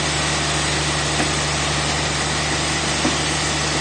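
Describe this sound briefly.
Sawmill band saw and its drive motor running with a steady, unchanging hum, with a few faint clicks.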